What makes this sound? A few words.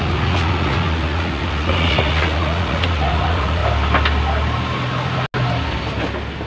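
vehicle engine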